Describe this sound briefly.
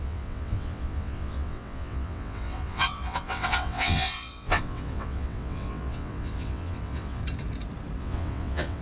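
Aluminium mess tin and a compact camping gas stove being handled and set up, with scattered metal clinks and clangs.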